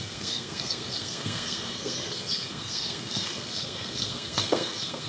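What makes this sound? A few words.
bird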